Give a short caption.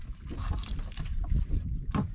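Irregular knocks and clattering, some sharp, over a steady low rumble of wind and water noise.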